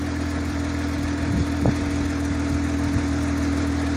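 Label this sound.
motorcycle engine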